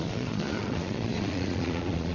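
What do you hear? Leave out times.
Norfolk Southern intermodal freight train's double-stack container well cars rolling past at close range: a steady rumble of steel wheels on rail.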